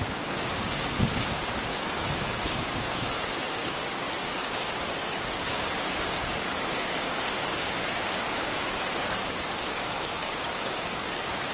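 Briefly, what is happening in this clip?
Steady rain with a thunderstorm: an even hiss of rain throughout.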